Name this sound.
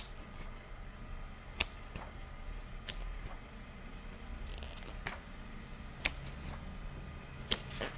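book pages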